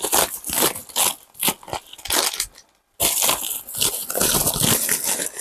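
White plastic mailer bag being torn open and crinkled by hand: a run of quick crackles and rips, with a short pause about halfway through.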